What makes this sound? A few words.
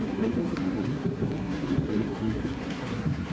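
thunderstorm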